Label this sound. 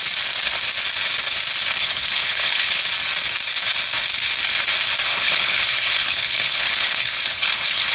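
welding arc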